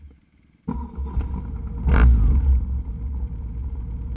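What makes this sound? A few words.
motorcycle engine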